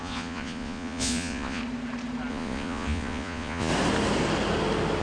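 Fire truck engines running with a steady hum, and a short hiss of air about a second in. About two-thirds of the way through the sound turns suddenly louder and fuller, a dense rush of engine noise with several steady tones.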